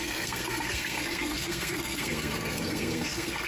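Decorative red hand-pump barrel fountain running, water splashing steadily into the barrel.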